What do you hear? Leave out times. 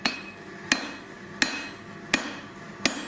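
Hand hammer striking a red-hot steel bar on an anvil, forging the jaw of a pair of blacksmith's tongs.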